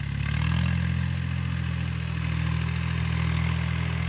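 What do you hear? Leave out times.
Swaraj 744 FE tractor's three-cylinder diesel engine running under load as it pulls a heavily loaded trailer.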